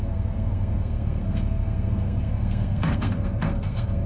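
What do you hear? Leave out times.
A steady low rumble throughout, with a faint hum, and three short clusters of metallic clicks and clunks from an old Westinghouse bottle vending machine being worked at its selector dial and coin mechanism.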